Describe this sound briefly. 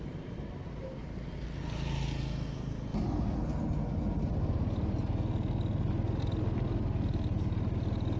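Motorcycle engine running steadily under way.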